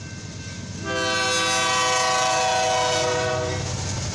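BNSF diesel freight locomotive's air horn sounding one long chord of several notes, starting about a second in and lasting nearly three seconds, as it approaches the road crossing. Under it, the low rumble of the locomotive's engine and wheels grows louder as the lead unit passes close by.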